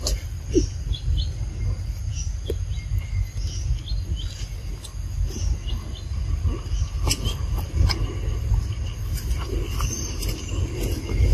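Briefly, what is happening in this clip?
Outdoor ambience: faint steady insect chirring high up, over a low rumble.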